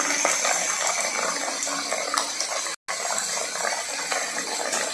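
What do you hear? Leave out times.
Chekkalu, flat rice-flour crackers, deep-frying in hot oil in a kadai.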